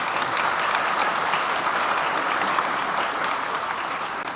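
Congregation applauding: many hands clapping at once in a dense patter that swells at the start and begins to fade near the end.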